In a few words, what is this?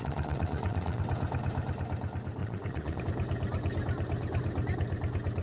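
boat engine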